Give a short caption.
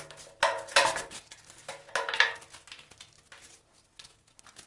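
Coarse P50 sandpaper being cut with a utility knife along a straightedge and handled, with scraping and rustling of the sheet.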